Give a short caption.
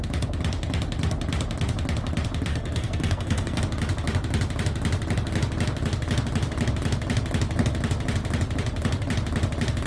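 Speed bag punched fast against a plywood rebound platform.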